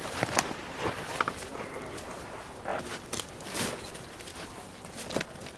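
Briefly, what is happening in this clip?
Footsteps through forest undergrowth, boots scuffing and brushing through low vegetation with irregular crackles of twigs and gear rustle.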